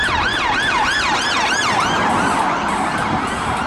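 British police car siren on yelp: rapid rising-and-falling sweeps, about three a second, clearest in the first half.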